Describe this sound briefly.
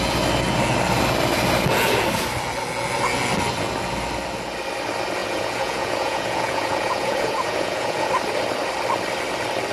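Roomba robot vacuum running: a steady motor and brush whir with a faint whine.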